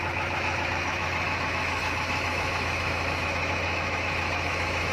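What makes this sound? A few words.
backhoe engine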